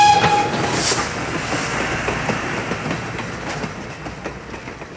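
Steam locomotive's whistle cutting off about half a second in, then the train running on with many small clicks of wheels over the rails, fading steadily away.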